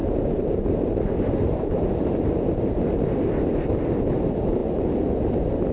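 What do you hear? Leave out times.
Steady wind buffeting on the action camera's microphone from a 1986 Yamaha Maxim X inline-four motorcycle riding at road speed, with the bike's engine and road noise mixed into a constant rush.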